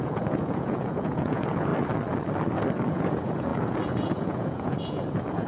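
Wind buffeting the microphone of a camera riding on a moving road vehicle, a loud, steady rushing noise with the vehicle's running and road noise mixed in beneath it.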